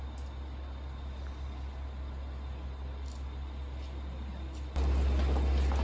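Steady low rumble of railway station background noise, turning markedly louder about four and a half seconds in.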